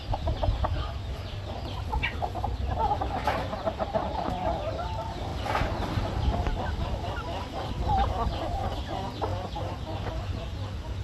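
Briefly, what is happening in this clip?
Flock of roosters and hens clucking, many short, scattered clucks from several birds, over a steady low rumble.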